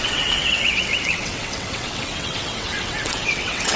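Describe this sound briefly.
Birds singing outdoors: chirps and trills with gently falling phrases over a low background hiss, and a few faint taps.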